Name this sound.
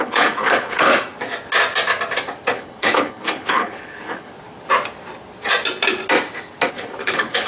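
ratchet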